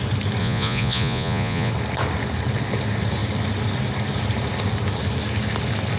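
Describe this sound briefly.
Pork rind deep-frying in hot oil, bubbling and sizzling steadily as it puffs up.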